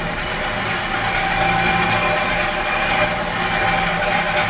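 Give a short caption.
Industrial metalworking machine running with a steady mechanical hum.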